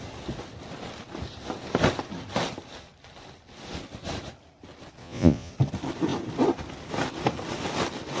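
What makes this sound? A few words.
packing material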